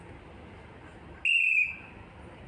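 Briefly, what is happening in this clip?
Two loud blasts on a hand whistle.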